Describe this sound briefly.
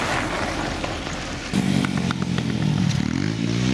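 Convoy vehicles driving on a cobbled street.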